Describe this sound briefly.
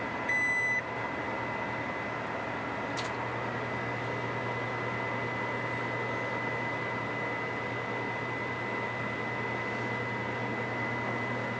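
Sharp microwave oven: a string of about seven short beeps as its buttons are pressed.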